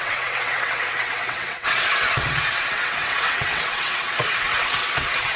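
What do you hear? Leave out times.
Chicken wings sizzling in hot oil in a wok, stirred, with knocks and scrapes of the utensil against the pan.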